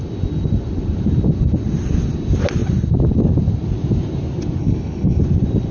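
Golf iron swung through with a brief swish, ending in one sharp crack as it strikes the ball off the turf a little before halfway. Low wind rumble on the microphone runs underneath.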